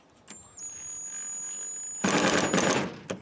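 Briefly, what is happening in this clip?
DeWalt cordless drill driving screws into a wooden door latch: the motor whines in two runs.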